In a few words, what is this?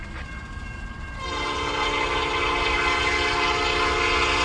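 train horn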